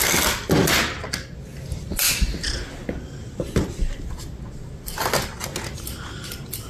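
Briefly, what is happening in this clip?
Small electric toy slot cars running on a plastic track.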